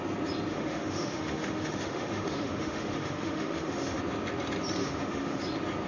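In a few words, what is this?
desoldering wick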